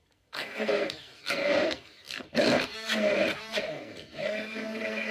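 Handheld immersion (stick) blender whipping thick, set body lotion in a plastic jug. It starts about half a second in with several short bursts, then runs steadily with a motor whine as the blade churns the cream.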